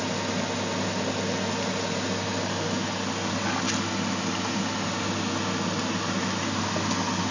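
Water boiling in a frying pan full of CDs and DVDs, a steady bubbling hiss, with a couple of faint clicks of a knife against the discs.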